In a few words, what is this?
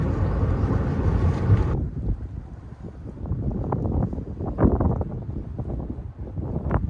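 wind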